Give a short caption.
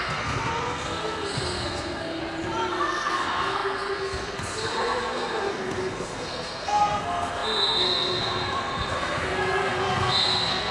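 Basketballs bouncing on a hardwood court amid players' chatter, echoing in a large indoor sports hall.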